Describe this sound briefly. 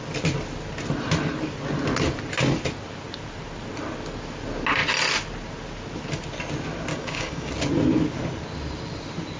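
Plastic Lego Technic parts clicking, knocking and rattling as they are handled and fitted on a wheel hub: scattered light clicks.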